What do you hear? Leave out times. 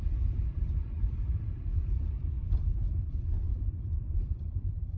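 Low, steady rumble of a car being driven, engine and tyre noise heard from the car.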